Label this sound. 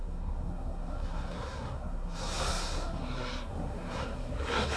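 breathing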